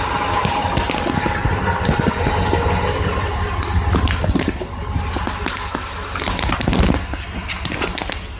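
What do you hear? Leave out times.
Pickup truck's engine idling through a new fully welded muffler and tailpipe, a steady low rumble.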